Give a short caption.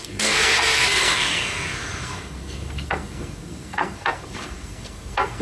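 Workshop handling sounds.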